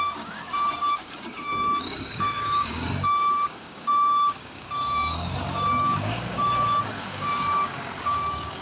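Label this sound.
reversing alarm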